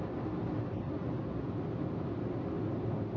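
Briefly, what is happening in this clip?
Steady road and engine noise heard inside a car's cabin while driving through a road tunnel.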